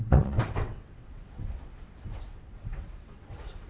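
A few quick knocks and thumps in the first second, then faint shuffling as a person moves about a small office.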